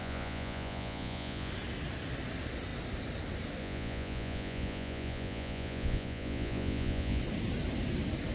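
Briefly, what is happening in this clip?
Steady rushing of water pouring over a concrete check dam's man-made waterfall.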